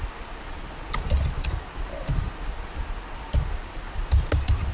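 Typing on a computer keyboard: a handful of irregularly spaced keystrokes, each a sharp click with a dull thud beneath it.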